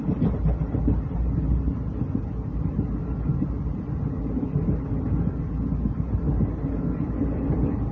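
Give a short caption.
Indian Railways train running along the track, heard from the coach window.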